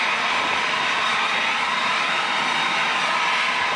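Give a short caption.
Jet airliners' turbofan engines running at taxi power: a steady, even jet noise with a constant high whine held on one pitch.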